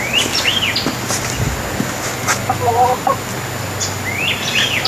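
A hen clucking softly a few times around the middle, with faint high bird calls near the start and again near the end.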